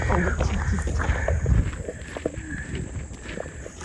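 Footsteps of people walking outdoors, uneven and irregular, with faint voices of companions talking.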